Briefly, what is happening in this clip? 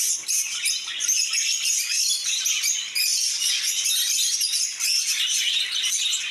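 A roomful of caged budgerigars chattering and chirping together, many short calls overlapping in a dense, unbroken chatter.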